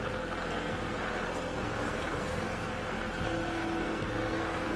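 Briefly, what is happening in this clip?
Kubota L4701 tractor's diesel engine running steadily.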